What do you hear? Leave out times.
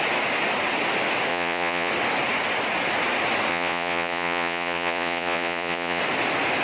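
Heavy rain pouring steadily onto floodwater, an even rushing hiss with no break.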